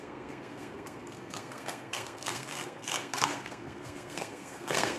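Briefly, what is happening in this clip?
Plastic wrapping and foam packing being cut and torn open on a parcel with a box cutter: irregular crackling, rustling and sharp clicks, over a faint steady hum.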